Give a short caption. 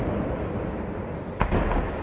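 Daytime fireworks display.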